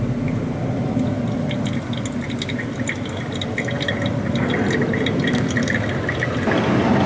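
Hot water poured in a thin stream from a kettle onto coffee grounds in a paper pour-over filter, with many small pops and drips as the wet grounds bubble and foam. The sound gets louder near the end.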